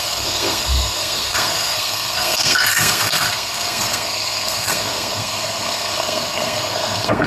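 Diced onions and green pepper sizzling steadily in oil in a nonstick frying pan, with a few quick knocks and scrapes of a wooden spoon against the pan about two and a half seconds in and one more a couple of seconds later.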